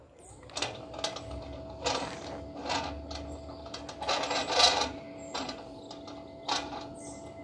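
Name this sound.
gate motor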